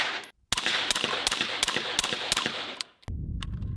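Rapid shots from a 5.56 Daniel Defense MK18 carbine fitted with a SureFire RC2 suppressor, about five a second, in two strings with a brief break about half a second in. The shooting stops near the end, leaving a low rumble and a couple of faint clicks.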